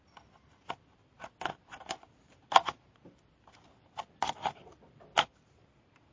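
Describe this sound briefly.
Irregular clicks and taps of hard plastic as a drone's battery and plastic parts are handled, with short quiet gaps between them.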